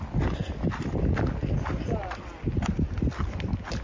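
Irregular footsteps knocking on a paved trail, over a low rumble of wind on the phone's microphone.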